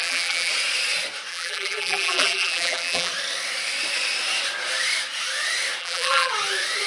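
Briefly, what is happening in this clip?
Nikko radio-controlled Citroën DS3-R toy car's small electric motor and gears whining, the pitch rising and falling again and again as it speeds up and slows. Its tyres rub on a wooden parquet floor.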